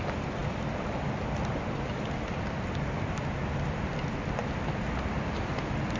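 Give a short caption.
Steady rain falling, with a few sharp ticks of single drops striking close by, over a low steady hum.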